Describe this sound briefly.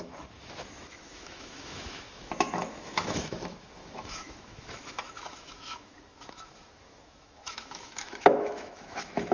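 Clicks, taps and clatter of plastic and metal tail-light parts being handled and fitted into a car's tail-light housing, coming in several bursts with quieter handling between.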